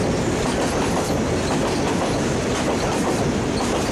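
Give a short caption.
Wagons of a long, stone-laden goods train rolling past close by at speed. Their wheels clatter steadily over the rail joints under a continuous rumble.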